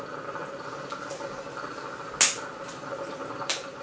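Hookah water bubbling steadily through a long draw on the hose. Two sharp clicks, about halfway through and near the end, are the loudest sounds.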